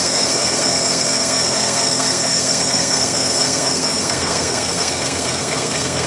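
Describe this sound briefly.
A 160 mm milling head on a large CNC mill cutting metal, running steadily with several steady tones over the cutting noise.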